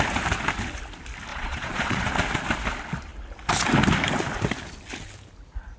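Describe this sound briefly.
A Muscovy duck bathing in a small plastic pond, splashing and beating the water with its wings. There are two bouts.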